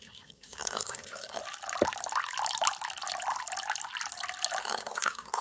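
A thin stream of water poured into a small ceramic water dish, splashing and trickling as the dish is filled to overflowing. The splashing starts about half a second in and dies away near the end.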